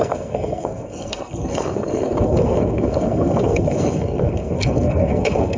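Mountain bike ridden down a wet, muddy trail: a rough, steady rumble of tyres on the soaked ground with scattered sharp clicks and rattles from the bike, dropping briefly about one and a half seconds in.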